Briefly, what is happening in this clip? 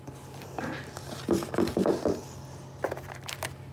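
A few light knocks and clicks of objects being handled on a tabletop, with clothing rustling close by and a faint steady hum underneath.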